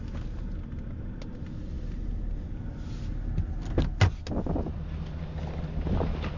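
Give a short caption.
2017 Chevrolet 2500HD pickup's V8 engine idling steadily.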